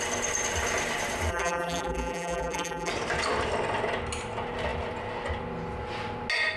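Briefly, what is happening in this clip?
Bench drill press running.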